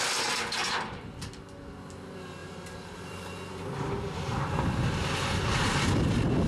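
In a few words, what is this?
excavator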